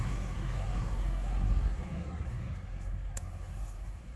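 Steady low rumble and hum that eases a little about two seconds in, with one sharp click a little past three seconds.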